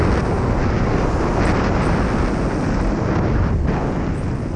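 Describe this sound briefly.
Loud rush of wind buffeting the microphone from skiing downhill at speed, with the hiss of skis sliding over groomed snow.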